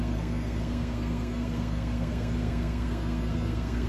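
Steady low hum with an even hiss over it, unchanging: background machine or room noise with no other event.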